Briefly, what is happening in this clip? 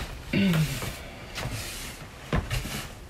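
Broom sweeping a stage floor: soft brushing with a few knocks.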